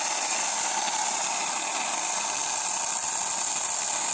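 Bosch UniversalChain cordless electric mini chainsaw running steadily at full speed, its chain cutting through a small log.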